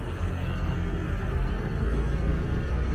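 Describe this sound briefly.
Street traffic.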